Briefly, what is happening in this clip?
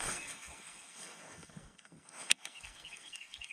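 Jacket and fishing gear rustling as a rod and a fish are handled in a kayak.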